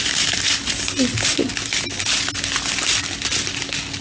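Plastic crinkling from a strip of small sealed sachets of diamond-painting drills being handled and turned over as they are counted: a run of quick, irregular crackles.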